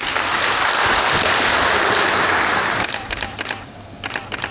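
Camera shutters clicking in quick runs, with a short round of applause that swells and fades in the middle.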